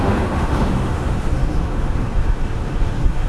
Praça do Landufo Alves Cruz das Almas, BA, Brasil - Pracinha em Frente ao Colegio Landufo Alves
Captação feita com base da disciplina de Som da Docente Marina Mapurunga, professora da Universidade Federal do Recôncavo da Bahia, Campus Centro de Artes Humanidades e Letras. Curso Cinema & Audiovisual. CAPTAÇÃO FOI FEITA COM UM PCM DR 50, na praça do Landufo Alves, com um barulho de um lava jato. EM CRUZ DAS ALMAS-BAHIA